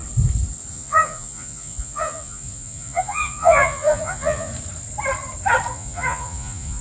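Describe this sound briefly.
Deer hounds baying far off on a running chase.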